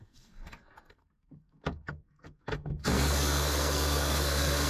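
A few light clicks and knocks of a socket and extension being set on a bolt, then about three seconds in a cordless electric ratchet starts and runs steadily, spinning out a bolt that holds the convertible top's rear window.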